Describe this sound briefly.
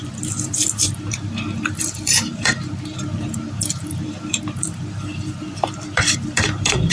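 Eating instant noodles with a fork from a plate: scattered sharp clicks and clinks of the fork on the plate, with the mouth sounds of eating.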